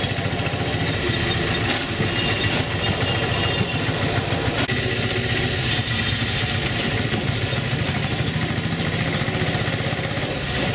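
Auto-rickshaw (tuk-tuk) engine running steadily as it drives along, heard from inside the open passenger cab.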